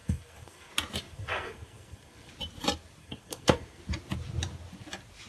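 Light, irregular taps and clicks of a pen and a plastic ruler against straws and a tabletop during marking, with a brief scrape about one and a half seconds in.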